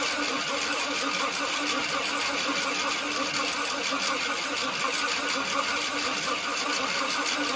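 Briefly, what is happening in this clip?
A 1966 Cadillac's V8 being turned over by its newly wired Powermaster starter, on the first crank after the solenoid jumper was rewired.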